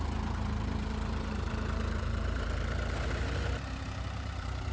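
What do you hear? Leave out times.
A tractor-type engine running steadily with a low, fast-pulsing throb.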